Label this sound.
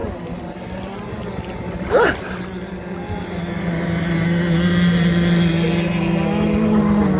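RC boat engine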